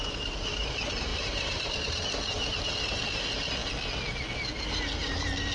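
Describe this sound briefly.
Electric motor and gear train of a Tamiya CR-01 RC rock crawler whining as it drives over grass.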